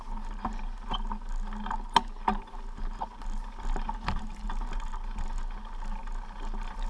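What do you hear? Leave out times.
Hiker's footsteps on a dry-leaf and dirt forest trail over a steady rumble and rustle of wind and handling noise on the moving body-worn camera, with irregular sharp clicks and knocks scattered throughout.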